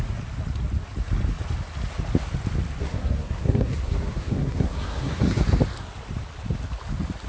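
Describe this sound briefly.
Gusting wind buffeting the microphone with a low rumble, over small sea waves washing against a rocky shore.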